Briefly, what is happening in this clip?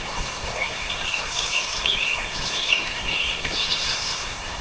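Several birds singing and chirping in a wild chorus: short calls and quick runs of repeated notes, some rising, scattered throughout over a steady background hiss.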